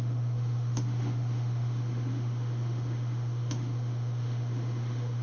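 Two sharp computer mouse clicks, about three seconds apart, over a steady low hum.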